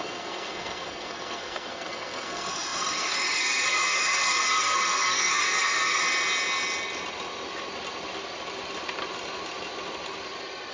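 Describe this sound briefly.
Table saw running steadily with a motor whine.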